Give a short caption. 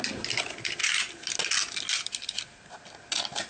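Irregular bursts of rustling, crinkling and hard plastic clicking as a diecast Matchbox toy truck is forced out of its packaging by hand.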